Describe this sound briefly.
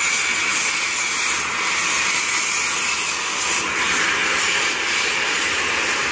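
Gas cutting torch hissing steadily as it cuts into the links of an excavator's steel track chain to free the worn bushings, with a few sharp knocks.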